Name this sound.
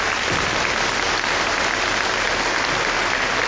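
applause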